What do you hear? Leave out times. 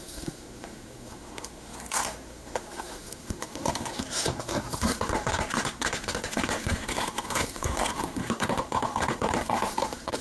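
A cardboard box and its packaging being torn and crumpled by hand.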